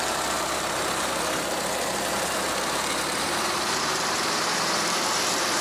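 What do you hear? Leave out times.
An engine running steadily with a constant drone.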